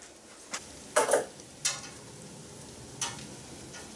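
A few separate knocks and clicks of wood and hardware being handled while gussets are fitted to a timber gantry crane, the loudest about a second in, over steady low background noise.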